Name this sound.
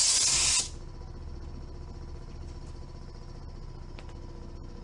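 bead blaster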